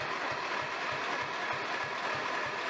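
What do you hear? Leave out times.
Lawn tractor's electric starter cranking a small engine that does not catch, with a steady whine over the regular thump of compression strokes.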